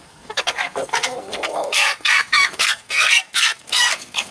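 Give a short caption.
Chickens mating: roosters mounting a Mille Fleur hen.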